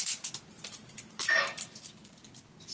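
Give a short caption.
Retractable tape measure being handled.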